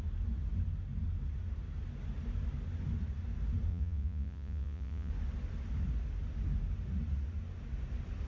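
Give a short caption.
Heavy low rumble of an off-road vehicle crawling over a rocky trail, with buffeting on the microphone.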